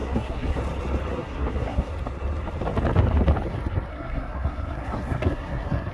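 Wind buffeting the phone's microphone from a moving car, over steady road noise, with many small crackles and pops from the buffeting.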